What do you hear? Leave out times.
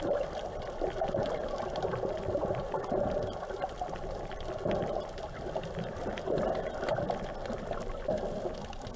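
Sea water heard through a camera held underwater: a muffled, steady sloshing and gurgling, with irregular soft knocks and swells as the swimmer moves.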